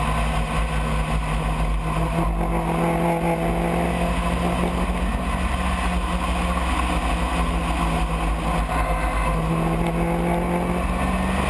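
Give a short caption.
Onboard sound of an open-cockpit racing car's engine under hard driving, its pitch climbing with the revs and dropping sharply several times at gear changes and lifts for corners, with wind rush over the open cockpit.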